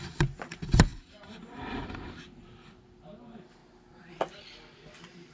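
Handling knocks as a camera is set down: two sharp clunks within the first second, then a rustle and another single knock near the middle, with a faint voice.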